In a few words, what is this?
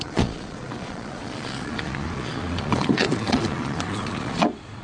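car door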